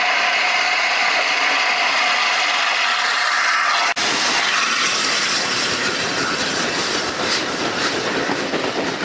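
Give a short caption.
LNER A1 Pacific steam locomotive No. 60163 'Tornado', a three-cylinder 4-6-2, hauling a passenger train up the bank, loud as it approaches.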